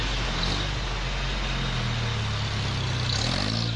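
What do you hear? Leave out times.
Toyota rock buggy's engine revving hard.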